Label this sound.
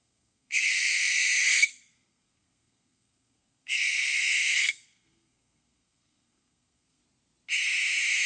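barn owl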